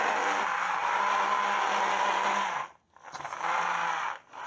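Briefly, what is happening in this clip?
Plastic toy excavator's gear mechanism whirring and grinding in long bursts as it is worked by hand, with a steady buzzing tone.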